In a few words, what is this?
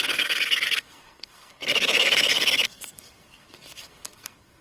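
hand saw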